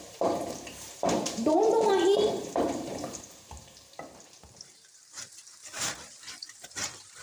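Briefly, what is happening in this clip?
Food sizzling and crackling as it fries in a pan.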